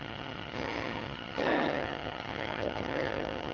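A person sniffing or breathing close to the microphone, one short breath about one and a half seconds in, over a steady hiss.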